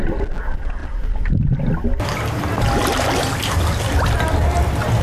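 Water in a swimming pool heard from below the surface for about two seconds, a muffled low rumble with a short burst of bubbling, then cutting abruptly to splashing at the surface as a swimmer strokes through the water.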